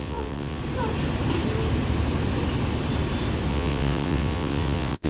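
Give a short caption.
Mercedes-Benz 1626 coach's diesel engine idling with a steady low rumble.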